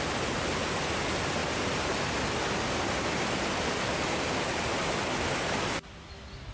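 Small mountain waterfall cascading over rocks, a steady rushing of water that cuts off suddenly about five and a half seconds in, leaving a much quieter outdoor background.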